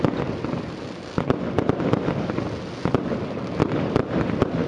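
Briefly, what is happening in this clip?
Lesli Pyroconstrictor 25-shot firework cake firing its shots in a quick, tight tempo: a dense, continuous run of launch bangs and bursting breaks overlapping one after another.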